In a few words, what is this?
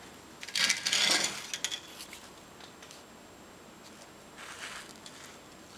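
metal scraping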